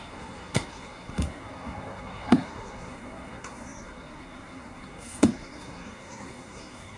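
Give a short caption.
Scattered knocks and thumps as the large hollow pieces of a giant Rubik's Cube are handled and set against one another during assembly.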